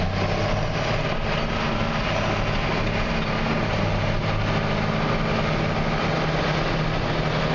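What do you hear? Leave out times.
Large farm-tractor diesel engines running steadily, a John Deere tractor pulling a Kinze grain cart close by; the engine note shifts slightly a couple of times.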